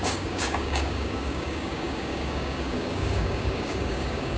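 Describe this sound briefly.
Hand tools at work on body-panel fasteners.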